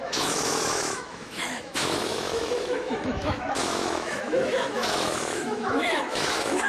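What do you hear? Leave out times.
Several people blowing raspberries (lip trills) at each other, a loud, ongoing spluttering noise mixed with laughter.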